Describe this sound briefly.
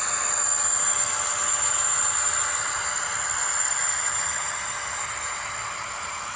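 Model train running past.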